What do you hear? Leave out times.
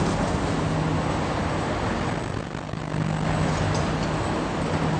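Steady low machine drone of an underground MRT station platform with a train standing at it, as passengers step off.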